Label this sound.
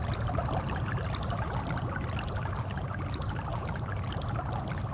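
hot tub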